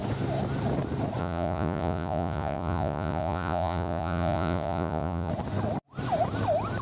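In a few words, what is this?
siren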